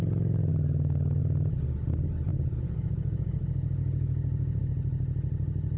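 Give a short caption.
Yamaha MT-07 (FZ-07) 689 cc parallel-twin engine running at low revs in slow stop-and-go traffic, the revs rising and falling a little.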